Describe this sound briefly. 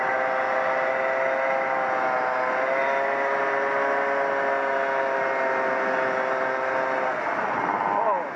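Honda PA50II Hobbit moped's small two-stroke single-cylinder engine running at a steady speed under way.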